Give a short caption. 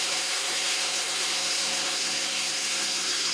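Electric angle grinder running with a steady whine that changes abruptly several times.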